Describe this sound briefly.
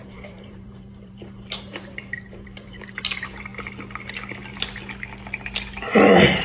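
Dark liquid poured from a glass bottle in a thin, slow stream into a small metal cup, with faint scattered drips.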